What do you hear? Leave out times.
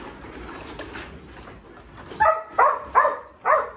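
Black and tan yard dog barking at a pen of sheep.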